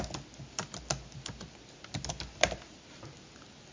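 Computer keyboard keys clicking quietly as a word is typed, a run of keystrokes that stops about three seconds in.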